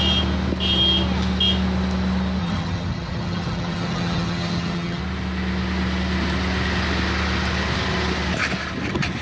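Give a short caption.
Toyota Tundra's 5.7-litre V8 idling with a steady low hum.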